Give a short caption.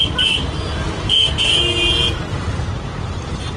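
Vehicle horns honking in city traffic.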